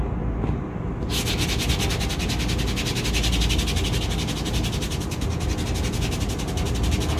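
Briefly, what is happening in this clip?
Hand rubbing a paper hair-removal strip briskly over wax on the lower leg: a fast, scratchy rubbing of rapid strokes.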